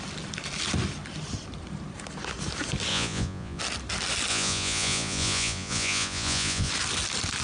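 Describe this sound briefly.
Box and packaging being handled and opened.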